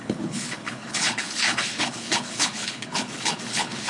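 Large tailor's scissors cutting through heavy pattern paper, a run of crisp snips about two or three a second.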